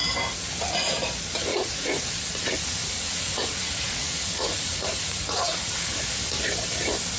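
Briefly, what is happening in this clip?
Food sizzling in hot oil in a wok while a metal spatula stirs it, scraping and clinking against the wok. The clinks come irregularly throughout.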